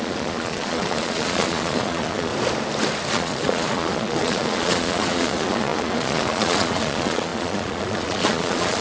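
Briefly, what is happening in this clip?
Mercury outboard motor on a small center-console skiff running at speed with a steady drone, under the hiss of wind and waves.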